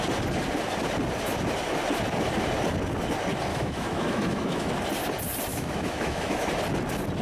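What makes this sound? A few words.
steam train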